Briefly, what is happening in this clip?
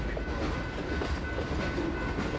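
Freight train rolling slowly through a grade crossing, its wheels clicking and clacking over the rail joints, with the crossing's bell ringing steadily.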